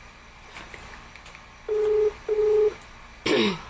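Telephone ringback tone through a phone's speaker: a double ring of two short steady low beeps about two seconds in, part of a repeating cycle, meaning the call is ringing and not yet answered. About three and a half seconds in, a brief voice sound slides down in pitch, the loudest moment.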